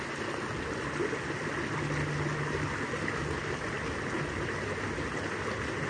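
Shallow creek water running steadily over a fallen log and snags, a small riffle.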